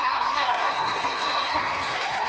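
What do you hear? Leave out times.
Basketball being dribbled on a hardwood gym floor during live play, with players calling out to each other, all echoing in a large gym.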